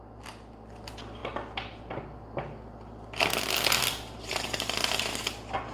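A deck of tarot cards shuffled by hand: a few light taps and flicks at first, then two runs of rapid card slapping, each about a second long, past the halfway point.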